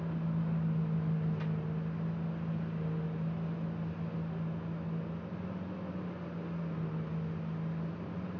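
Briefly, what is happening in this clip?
Komatsu PC2000 mining excavator's diesel engine running under working load.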